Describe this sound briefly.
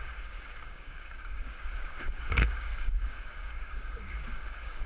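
Rushing whitewater of a river in mild flood, heard from a kayak running the rapids, with water buffeting the microphone.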